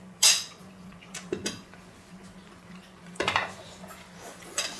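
Cutlery clinking against a plate while eating: one sharp clink about half a second in, then several lighter clinks, over a faint steady hum.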